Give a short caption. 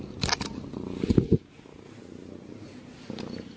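A tabby kitten purring steadily.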